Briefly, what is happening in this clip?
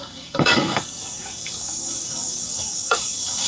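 A few light clicks and knocks of serving utensils against plates and a wok as noodles are dished out, over a steady high hiss.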